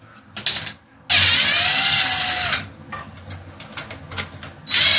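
Power drill running in two bursts, the first about a second and a half long with its motor pitch rising and falling, the second starting near the end, with a few clicks and knocks between.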